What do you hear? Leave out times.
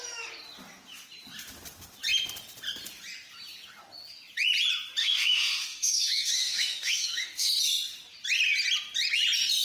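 Flock of cockatiels chirping and chattering while they feed from a seed bowl, with many short high calls and clicks.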